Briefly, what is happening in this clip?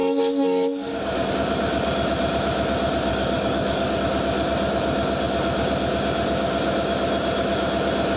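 WDP4D diesel-electric locomotive (EMD 710 two-stroke engine) pulling away under power at close range.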